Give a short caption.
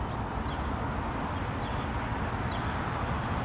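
Steady low rumble of distant traffic.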